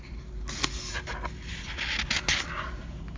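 A picture-book page being turned by hand: faint paper rustling and sliding with a couple of light taps, mostly between about a half and two and a half seconds in.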